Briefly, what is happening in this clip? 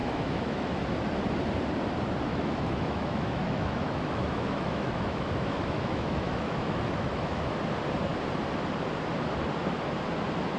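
Swollen, fast-flowing river rushing below a bridge: a steady, even sound of running water that never lets up.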